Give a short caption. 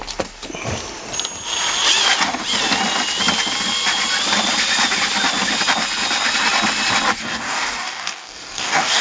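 Irregular scrapes and clatters as gravel is shovelled into a bucket of water.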